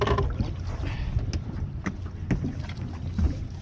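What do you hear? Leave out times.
Steady low rumble of wind and water on an open fishing boat.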